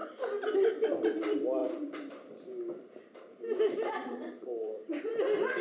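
Several people chuckling and laughing at a table, in bursts that rise and fall, mixed with indistinct talk.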